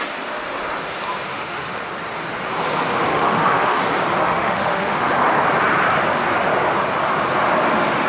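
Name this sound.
jet airliner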